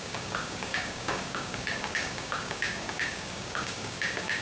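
Password being typed on a smartphone's touchscreen keyboard: a faint, irregular run of short key taps, a few a second.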